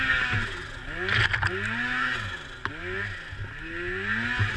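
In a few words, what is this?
snowmobile engine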